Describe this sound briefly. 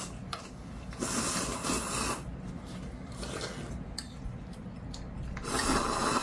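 Chopsticks and metal spoons clicking and scraping against ceramic bowls and plates during a meal, in many small taps.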